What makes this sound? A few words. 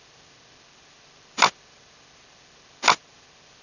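mouse click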